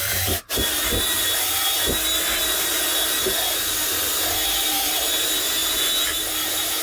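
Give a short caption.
Cordless drill spinning a rod inside an airgun's metal tube, with a steady scraping whir as it works the inner wall.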